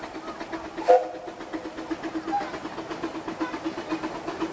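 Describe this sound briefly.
The Ravenglass and Eskdale Railway's narrow-gauge steam locomotive Northern Rock working its train up the line, its rhythmic exhaust beats growing slowly louder as it approaches.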